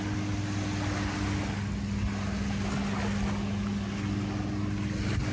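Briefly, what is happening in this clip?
Boat engine running at a steady low hum, with wind and surf in the background.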